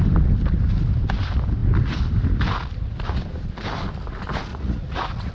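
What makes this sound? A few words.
footsteps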